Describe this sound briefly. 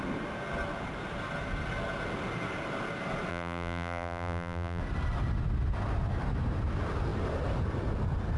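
Airbus A320 jet engines at takeoff thrust as the airliner accelerates down the runway, lifts off and climbs away: a steady deep rumble.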